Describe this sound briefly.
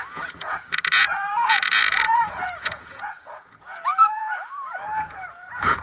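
A team of harnessed sled dogs yelping, whining and howling all at once, many voices overlapping.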